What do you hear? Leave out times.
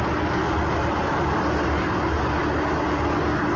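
A pack of race cars lapping a short oval track, their engines droning together steadily and loudly as they pass close by.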